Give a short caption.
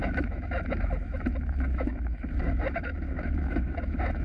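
Polaris ATV engine running steadily under way on a dirt trail.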